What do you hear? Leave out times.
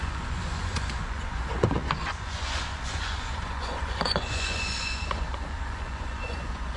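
Hands working a sensor wire loose from its plastic mount on a pickup's HVAC case, a few light clicks and knocks of plastic over a steady low hum.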